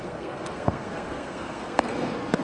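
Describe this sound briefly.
Aerial fireworks going off.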